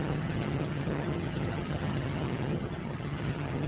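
Jeep driving over a rough track, its engine running under an irregular rattle of the body and metal roof rack as it goes over the bumps.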